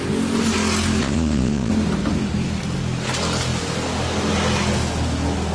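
Beaten egg sizzling in a frying pan on a gas stove as the pan is tilted and shifted on the burner grate. Under it runs a steady low hum that swells about a second in.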